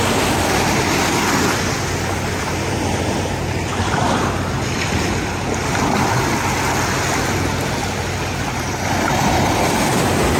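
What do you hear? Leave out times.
Ocean surf: low waves breaking and washing up the beach.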